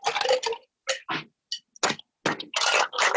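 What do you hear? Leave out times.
A metal cocktail shaker being handled and shaken with ice.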